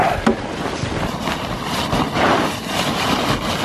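Rustling of tent fabric and crunching snow as a snow-covered tent is taken down and packed, with a sharp knock about half a second in.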